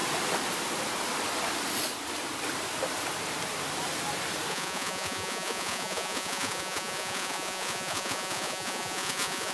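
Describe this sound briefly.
Steady rushing of a waterfall.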